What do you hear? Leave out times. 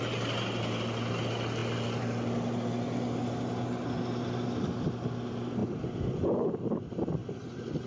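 Rice combine harvester's diesel engine running steadily under load as it cuts and threshes, a constant hum.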